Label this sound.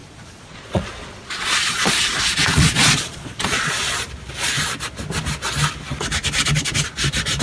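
paper towel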